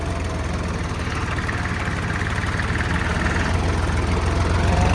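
Swaraj 855 4x4 tractor's three-cylinder diesel engine running steadily under load, pulling an 11-tine cultivator through the field in four-wheel drive; it grows a little louder near the end.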